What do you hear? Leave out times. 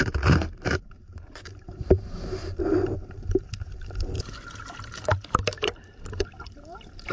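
Water splashing and sloshing around an inflatable dinghy as a snorkeler surfaces and climbs aboard, with irregular knocks and splashes against the boat.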